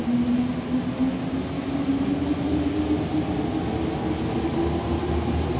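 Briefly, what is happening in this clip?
Alstom NS-93 metro train heard from the front cab, its traction motors whining in a tone that rises steadily in pitch as the train accelerates, over a steady rumble of the running gear.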